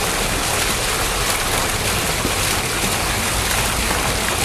Sound effects > Objects / House appliances
fontana Trinità Monti
Recorded in Rome in front of the Barcaccia Fountain in Trinità dei Monti. Stereo with Zoom H4n.
water, Fountain, Rome